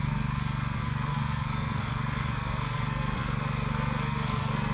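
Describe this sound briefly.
Petrol engine of a walk-behind motor-cultivator running steadily while it pulls a plough through the soil.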